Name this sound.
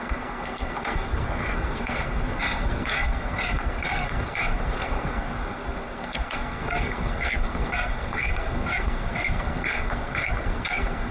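ratchet wrench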